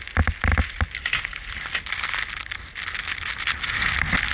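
Wind and snow noise on a moving camera's microphone during night skiing in a snowstorm, building up over the last couple of seconds. Several sharp knocks come in the first second and another about four seconds in.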